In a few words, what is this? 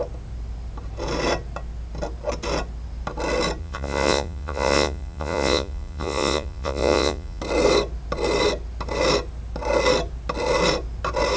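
knife sharpening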